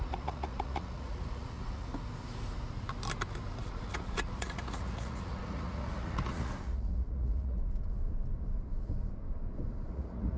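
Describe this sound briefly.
Small boat's two-stroke outboard motor running steadily under way, with wind and water noise.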